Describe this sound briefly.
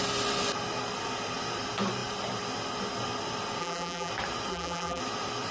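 Steady hiss of a pot of broth with meatballs heating on a gas stove, not yet at a rolling boil.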